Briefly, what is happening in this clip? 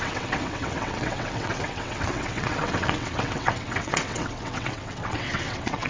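Broth boiling in a frying pan on the stove: faint bubbling with scattered small pops.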